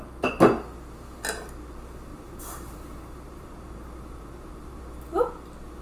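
Three or four light clinks of metal measuring spoons against glass as lemon juice is measured out, all in the first second and a half. A short rising tone follows near the end.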